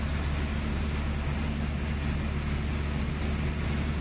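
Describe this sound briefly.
Steady, loud low drone of a light aircraft's engine heard inside the cabin in flight, with no change in pace.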